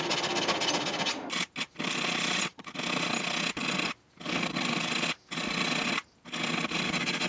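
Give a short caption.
File strokes across the steel teeth of an old Japanese maebiki (whaleback) rip saw, sharpening it: a harsh metallic scraping in runs of quick strokes broken by short pauses.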